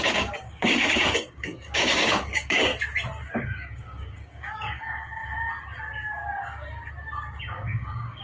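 A knife blade stroked four times across a sharpening stone, rasping, about one stroke a second. Then a faint, drawn-out, wavering rooster crow in the background.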